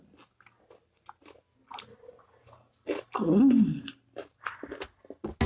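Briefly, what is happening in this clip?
A person chewing and crunching a mouthful of rice and curry, eaten by hand. The mouth sounds come in an irregular run of short smacks and crunches, with a few longer, louder bursts.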